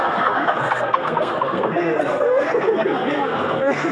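Audience laughing and chattering, many voices overlapping without a break.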